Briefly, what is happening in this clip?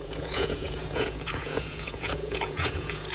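Thick, fluffy freezer frost being crunched and scraped: a dense, irregular run of squeaky crunches and crackles, over a steady low hum.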